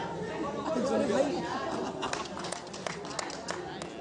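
Players' voices, several people talking and calling out over one another during a cricket game, with a few short sharp clicks in the second half.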